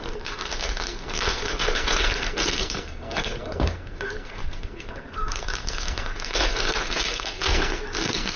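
Foil wrappers of Panini Prizm basketball hobby packs crinkling in a run of irregular crackles as the packs are handled and opened.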